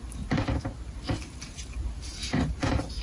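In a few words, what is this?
kitchen utensils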